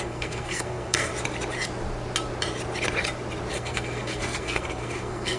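A knife scraping and lightly clicking against the side of a metal Bundt pan as it is run around the edges to loosen a baked cake from the pan. Faint, with scattered short scrapes and ticks.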